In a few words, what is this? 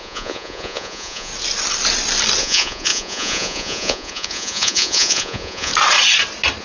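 masking tape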